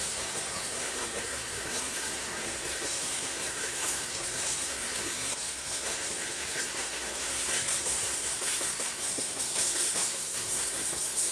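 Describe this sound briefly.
Freight train of covered hopper cars rolling steadily past, steel wheels clacking over the rails, with a thin steady squeal from the wheels.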